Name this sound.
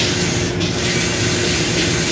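running water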